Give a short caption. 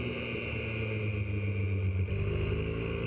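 YCF 125cc four-stroke pit bike engine at race pace on track.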